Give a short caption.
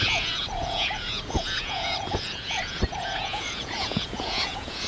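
Grey-backed fiscals (shrikes) squawking and scolding at a leopard near their nest.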